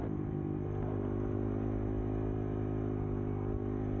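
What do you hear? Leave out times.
Dirt bike engine running at a steady pitch while riding.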